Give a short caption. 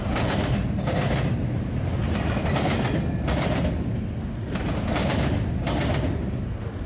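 Freight train of autorack cars rolling past close by: a steady low rumble with a running clickety-clack of steel wheels over rail joints.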